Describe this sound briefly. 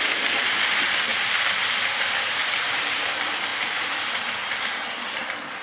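00 gauge model train, a Hornby Railroad LNER P2 locomotive hauling four coaches, running past on the track.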